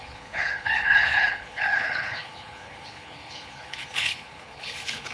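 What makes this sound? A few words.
rooster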